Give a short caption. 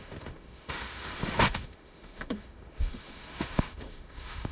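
Camping gear being handled and set down: scattered knocks, clicks and rustling.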